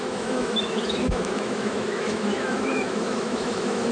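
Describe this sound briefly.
Honeybee swarm buzzing.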